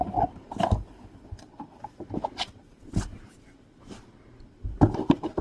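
Handling noise from a cardboard trading-card box: the sleeve slides off and the lid lifts, giving faint scrapes, taps and rustles in short spurts.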